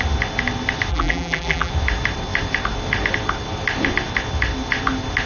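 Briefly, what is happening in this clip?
Smartphone being typed on quickly.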